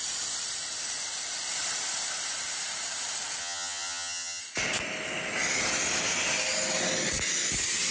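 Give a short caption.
Sullair 25 hp rotary screw air compressor running with a steady mechanical sound.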